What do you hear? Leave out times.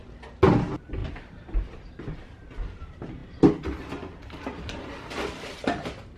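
Irregular knocks and clatter from handling cookware and food.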